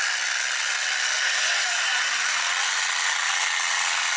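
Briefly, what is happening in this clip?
Steady, harsh racket of demolition derby pickup trucks' engines running and rattling as they drive around the arena, with no single crash standing out.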